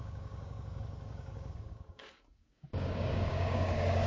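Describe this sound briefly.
Yamaha Virago 250's twin-cylinder V engine running on the move.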